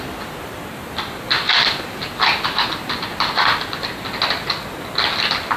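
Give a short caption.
A 3x3 Rubik's cube being turned quickly by hand: its plastic layers click and clack in fast, irregular runs of turns, with short pauses between runs.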